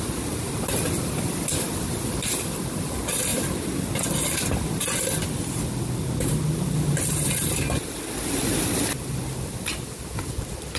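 Metal shovel working dry garden soil: three sharp clinks of the blade, then a run of scraping strokes as it digs and drags through the earth.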